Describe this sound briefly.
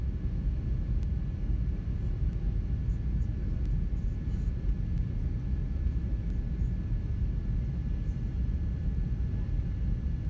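Airliner cabin noise: a steady low rumble of jet engines and airflow heard from inside the passenger cabin.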